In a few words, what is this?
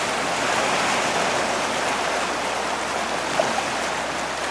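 water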